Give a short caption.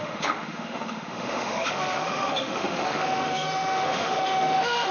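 Small engine of a 7¼-inch gauge miniature railway locomotive running steadily as the train rolls along.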